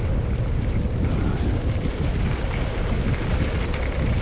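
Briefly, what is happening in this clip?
Wind buffeting the microphone of a skier's camera during a fast downhill ski run: a loud, steady low rumble with a fainter hiss of skis on snow above it.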